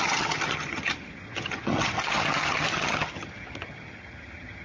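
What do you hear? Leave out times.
Newspaper crinkling and rustling as it is unwrapped by hand, in two spells.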